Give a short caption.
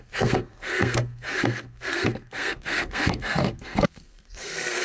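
A quick run of short crunching footsteps on gravel and boards.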